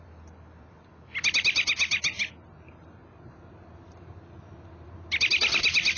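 American robin giving two bursts of rapid, repeated high notes, each a little over a second long and about four seconds apart.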